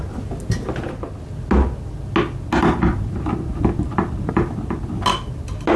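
Screwdriver working the metal mounting screws of a CPU tower cooler's bracket: irregular small metallic clicks and taps as the screws are tightened down in turn, diagonal to diagonal, to even out the mounting pressure.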